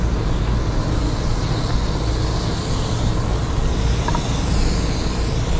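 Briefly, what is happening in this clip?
Steady hiss and rumble of road traffic.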